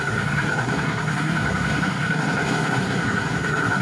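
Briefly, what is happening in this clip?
A steady, low mechanical hum like an engine running at idle.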